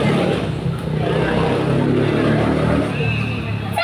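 Indistinct background voices and outdoor ambience with a low rumble. Right at the end a loud, sharp martial-arts shout (kihap) begins as a kick is thrown.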